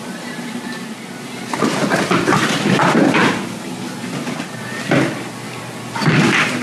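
Dogs starting to play: a run of quick knocks and scuffles about two to three seconds in, another thump about five seconds in and a louder one near the end, as the dogs bump and scramble on the floor.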